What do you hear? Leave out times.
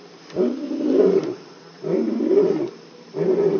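Lion roaring.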